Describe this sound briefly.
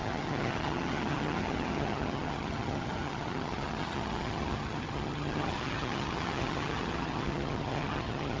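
Wind buffeting the microphone over the steady wash of sea surf.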